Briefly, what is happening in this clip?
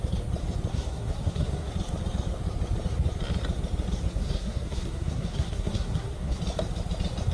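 Mud boat's surface-drive motor running steadily under way, mostly a deep, even drone.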